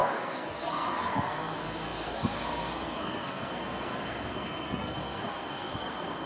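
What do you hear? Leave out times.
Outdoor city background noise, steady and even, with small birds chirping.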